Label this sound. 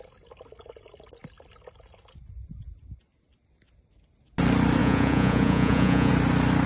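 snowblower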